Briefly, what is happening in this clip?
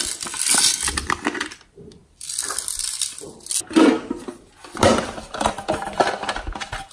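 Hard plastic containers and small cosmetic cases handled and opened by hand: several bursts of scraping, rattling and clicking.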